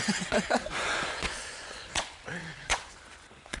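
Brief laughter, then several sharp clicks or taps, about one a second.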